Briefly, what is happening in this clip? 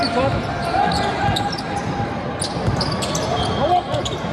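Basketballs bouncing on an indoor court floor, with many knocks heard throughout, over a steady murmur of many voices echoing in a large sports hall.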